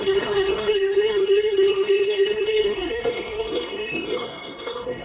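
Cowbells rung by spectators cheering on ski racers, many clanging at once in a steady ringing din that dies away near the end.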